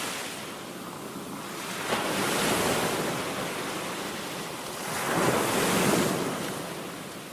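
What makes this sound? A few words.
rushing noise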